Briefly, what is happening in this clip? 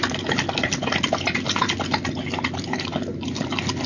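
A dog eating soft food from a plastic tub: steady irregular chewing, licking and smacking, with many short clicks. A steady low hum sits underneath.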